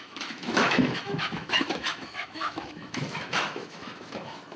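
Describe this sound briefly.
A dog panting hard while playing with a ball, with irregular knocks and scuffs of the ball and paws on the floor.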